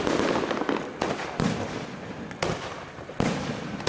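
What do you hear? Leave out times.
Aerial fireworks shells bursting.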